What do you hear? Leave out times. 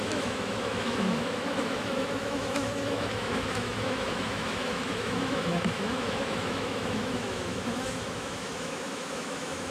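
Honeybees buzzing steadily around an open hive as its frames are inspected. A couple of sharp knocks cut through the hum.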